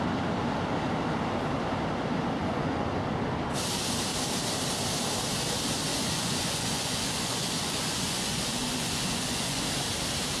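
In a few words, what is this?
ambient noise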